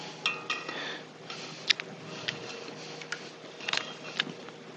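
A metal spoon clinking and scraping lightly in a stainless steel saucepan of cooking quinoa, with a few scattered sharp clicks, as the quinoa is checked for doneness.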